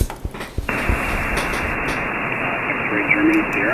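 Shortwave receiver audio on 40-meter single sideband: a few soft clicks, then steady band hiss comes in about a second in, with a faint, weak voice of a distant station heard under the noise near the end.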